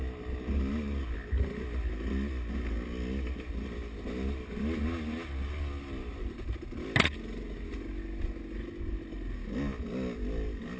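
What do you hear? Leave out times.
Off-road dirt bike engine revving up and down continuously as the bike is ridden over a rough dirt trail.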